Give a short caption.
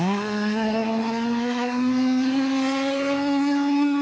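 1600-class autocross buggy engine running at high revs as the buggies pass.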